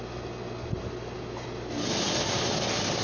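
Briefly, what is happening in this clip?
Sewing machine stitching in short runs.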